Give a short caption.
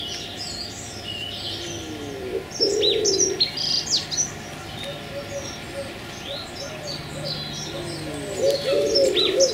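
Garden birdsong: small songbirds chirping and warbling in high quick phrases.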